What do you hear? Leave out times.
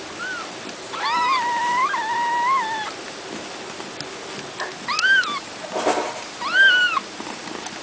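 Day-old kittens mewing while they jostle to nurse. There are high, thin, arching mews.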